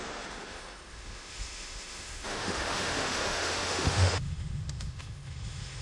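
Outdoor shoreline ambience: a steady hiss of wind and water. About four and a half seconds in it cuts off abruptly to a low wind rumble on the microphone, just after a short low thump.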